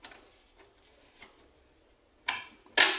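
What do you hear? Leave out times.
Irregular clicks and light knocks, about ten in all with a few sharper ones, of metal and plastic parts being handled as a CPU fan and heatsink are worked loose inside a desktop computer's steel case.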